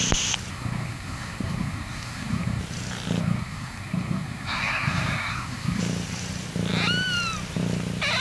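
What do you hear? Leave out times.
Somali cat purring steadily in an even rhythm while newborn kittens nurse.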